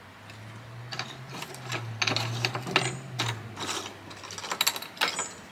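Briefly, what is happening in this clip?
Dry wooden kindling sticks clicking and knocking against each other and against a small stone rocket stove as they are laid into its fire opening, with light metal clinks from the stove's top grate.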